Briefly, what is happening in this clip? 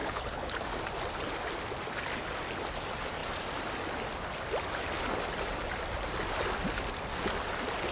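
Running water of a stream, a steady, even rush with no clear breaks.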